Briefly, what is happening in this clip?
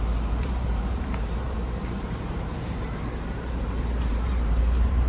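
Steady low outdoor rumble with a few faint clicks and short high chirps.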